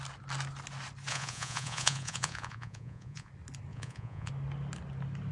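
A pen scratching in short, irregular strokes as it traces a drawing through transfer paper onto a canvas, with the paper rustling under the hand. A low steady hum runs underneath.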